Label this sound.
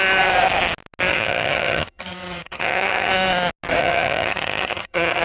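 sheep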